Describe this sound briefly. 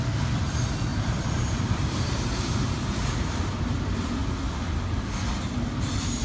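Union Pacific freight train passing.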